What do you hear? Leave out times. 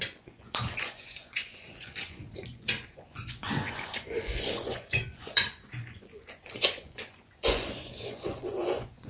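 A fork clinking and scraping against a dish as noodles are eaten, in a scatter of short, quiet clicks with a couple of longer scraping or rustling stretches, and some chewing.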